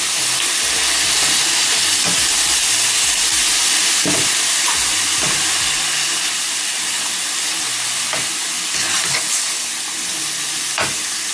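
Diced mixed lamb offal (lung, liver, heart) sizzling in a hot dry frying pan with no oil, stirred with a wooden spatula that knocks and scrapes against the pan now and then.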